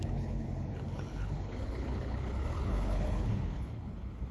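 A motor vehicle driving past with a low engine hum, growing louder to a peak about two and a half seconds in, then fading.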